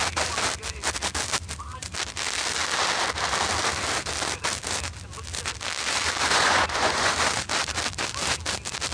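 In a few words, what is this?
phone speaker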